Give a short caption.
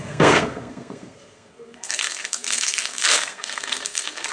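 A few light clicks and one thump as small objects are handled.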